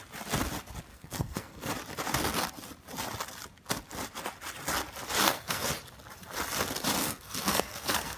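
Tissue paper crinkling and rustling in irregular crackly bursts as a small dog paws at it and mouths it.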